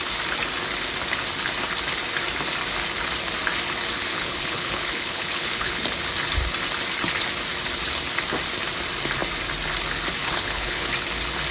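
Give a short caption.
Small fish frying in hot oil in a pan: a steady sizzle with fine crackling throughout.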